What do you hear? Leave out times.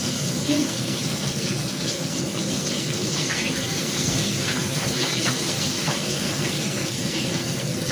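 Chicken pieces frying in hot oil: a steady sizzle with fine crackles, slowly getting quieter.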